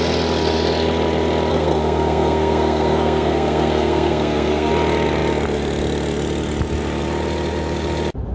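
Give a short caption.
Small two-stroke handheld leaf blower running at full throttle, easing off and coming back up several times.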